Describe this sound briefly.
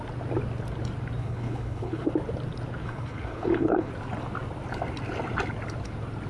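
Small waves lapping and splashing against shoreline rocks.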